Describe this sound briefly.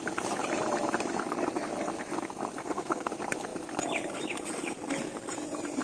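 Pan of curry gravy with potatoes and chicken meatballs simmering, with a steady fizz of small bubbles popping.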